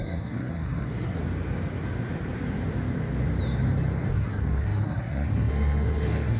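A low rumble that swells about halfway through and is loudest near the end. Twice, about four seconds apart, a bird gives a short falling call followed by a quick run of high notes.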